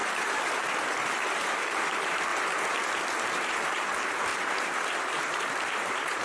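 Large audience applauding, a dense steady clapping that runs on without a break.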